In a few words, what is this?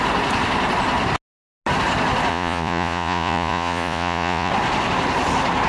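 ambient noise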